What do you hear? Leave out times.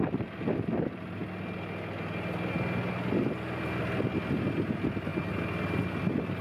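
John Deere 5065E tractor's diesel engine idling steadily.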